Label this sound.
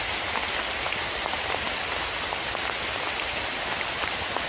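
rain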